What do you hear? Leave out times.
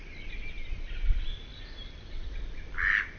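Small woodland birds singing and chirping continuously.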